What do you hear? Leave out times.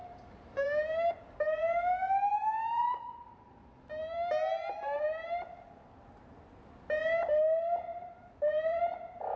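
Police car sirens sounding a string of short rising whoops, each sweeping up in pitch.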